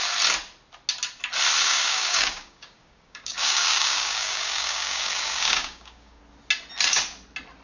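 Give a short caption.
Milwaukee electric ratchet spinning down M6 timing cover bolts on a BMW M52 engine, snugging them rather than torquing them.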